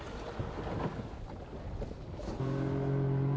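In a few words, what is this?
outboard motor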